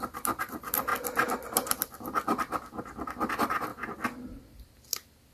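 A coin scraping the coating off a scratch-off lottery ticket in quick, faint, short strokes, stopping about four seconds in. A single light tick follows near the end.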